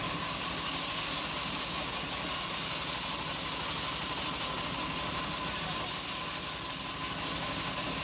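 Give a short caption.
Homemade band sawmill running steadily, its blade sawing through a teak log, a continuous machine noise with a steady high tone.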